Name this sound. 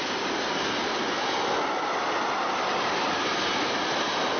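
freight train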